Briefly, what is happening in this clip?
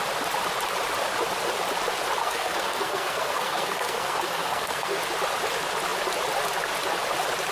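Steady rain splashing on wet paving stones: an even hiss with fine drop ticks.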